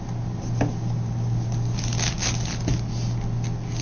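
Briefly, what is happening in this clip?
A rigid trading-card box and the wrapped card pack inside it being handled on a table. Scattered sharp clicks and taps.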